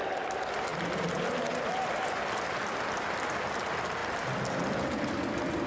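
Football stadium crowd applauding: a dense spatter of many individual claps over the steady noise of the crowd.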